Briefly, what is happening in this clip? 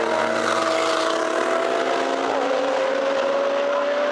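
Race car engines under acceleration, their pitch climbing steadily.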